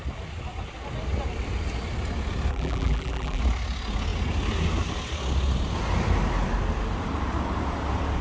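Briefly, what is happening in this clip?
Road traffic passing along a busy town road, a steady rumble of cars and engines.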